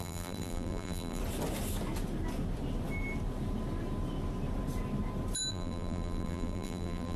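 Interior running noise of an Isuzu KC-LV380N one-step diesel city bus moving slowly in traffic: a steady low engine rumble, with a sharp click about five and a half seconds in.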